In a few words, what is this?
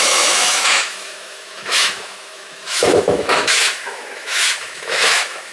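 cordless drill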